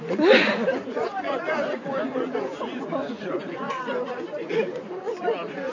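Indistinct chatter of several people talking over one another, with a louder burst about half a second in.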